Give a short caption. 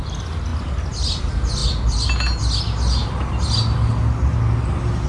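Small birds chirping, a rapid run of short, quick calls repeating throughout, over a low steady rumble. A couple of sharp clicks cut in.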